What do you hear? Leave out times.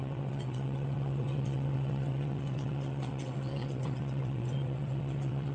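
Steady low hum of a squid-jigging boat's machinery, with scattered light metallic clinks.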